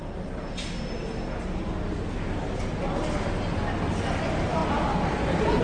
Wroclaw, train station, underpass
recording from an underpass at the main train station in Wroclaw. tourists, stallholders, buskers